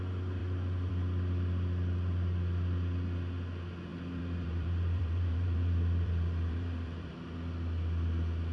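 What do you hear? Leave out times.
Propeller seaplane in flight, heard from inside the cabin: a loud, steady low engine and propeller drone.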